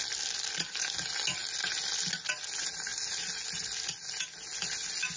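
Cashews sizzling as they fry in ghee in a stainless steel pan, with a metal spoon scraping and clicking against the steel several times as they are stirred.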